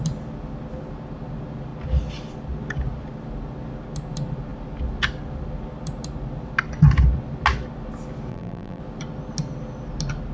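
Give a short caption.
Computer keyboard keys and mouse buttons clicking in scattered single taps and short runs.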